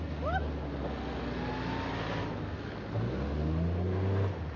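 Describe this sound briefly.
Side-by-side UTV engine running as it drives along a dirt road.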